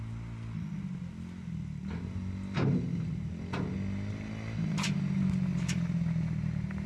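Yamaha TT-R90's small four-stroke single-cylinder engine running as the bike is ridden, its pitch rising and falling with the throttle and growing louder toward the end. A few sharp clicks cut through it, the loudest about two and a half seconds in.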